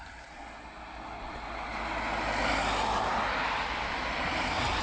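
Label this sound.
vehicle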